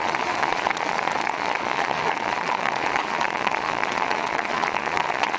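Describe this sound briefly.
A brief hush after the final chord.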